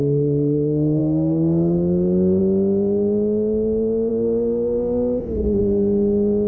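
2022 Kawasaki ZX-25R's 250 cc inline-four running through a DX Generation Pro Race exhaust with the dB killer removed, revs climbing slowly under acceleration. About five seconds in it shifts up: the sound dips for a moment and the pitch drops, then it holds steady revs.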